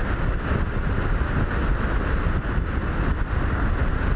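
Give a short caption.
Steady rushing airflow on the onboard camera's microphone of a Blitz RC Super Skysurfer model plane in flight, as wind buffeting with no clear motor tone.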